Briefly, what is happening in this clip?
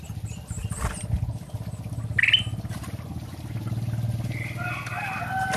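Ruby-throated bulbul (kutilang emas) calling.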